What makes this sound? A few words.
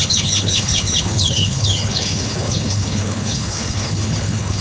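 animal calls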